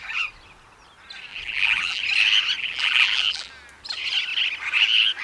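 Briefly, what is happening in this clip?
Superb parrots calling.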